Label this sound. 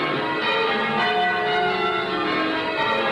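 church bells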